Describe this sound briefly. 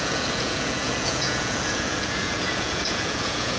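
Scania K410 double-decker coach approaching along the road: a steady rumble of engine and tyre noise.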